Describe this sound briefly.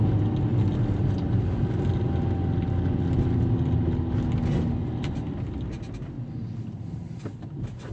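Car engine and road noise heard from inside the cabin, a steady low hum while driving uphill.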